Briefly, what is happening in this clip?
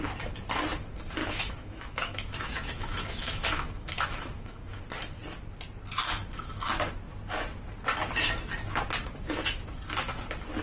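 Fried prawn crackers (kerupuk udang) bitten and chewed close to a clip-on microphone: crisp, irregular crunching, with a few much louder bites scattered through.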